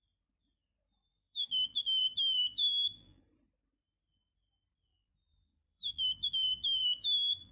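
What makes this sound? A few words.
songbird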